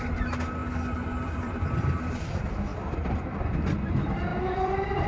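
E233 series electric train pulling away and accelerating, heard from inside the driver's cab. Its inverter-driven traction motors give a steady tone, then a whine that rises in pitch from about four and a half seconds in, with a couple of sharp clicks from the wheels and track.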